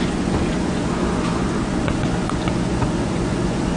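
Hot water being poured from a small cup into the water bath of a crock pot: a faint, quiet trickle, with a few small drips about two seconds in.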